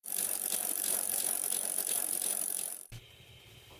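A bicycle wheel spinning with its freewheel ticking rapidly, with a faint pulse about three times a second; it cuts off suddenly about three seconds in.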